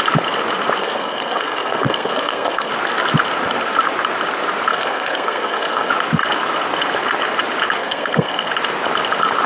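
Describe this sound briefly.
Underwater ambience: a steady hiss with irregular sharp clicks and crackles.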